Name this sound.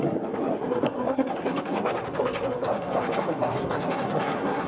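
steam train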